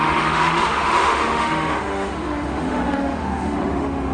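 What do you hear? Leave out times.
Ford Mustang drifting.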